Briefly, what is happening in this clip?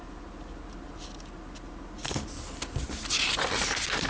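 Washi tape being peeled, torn off and pressed onto notebook paper, with paper rustling: crinkly tearing and small clicks in three bouts, with quiet gaps between.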